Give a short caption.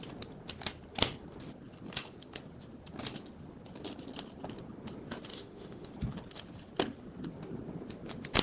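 3D-printed plastic jack parts being handled and fitted together by hand: irregular light clicks and snaps.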